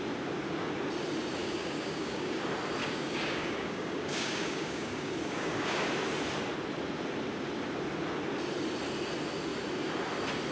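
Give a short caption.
Steady industrial machinery noise: a continuous rumble with several surges of hiss in between.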